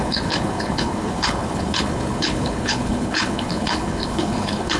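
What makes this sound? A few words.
ticking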